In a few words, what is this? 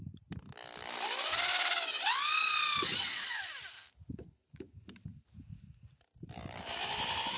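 electric drill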